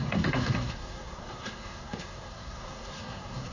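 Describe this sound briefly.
Cam clamping lever and cast-iron table of a drill press being worked by hand.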